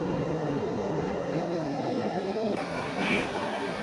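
Steady rush of river water running over a shallow, rocky riffle.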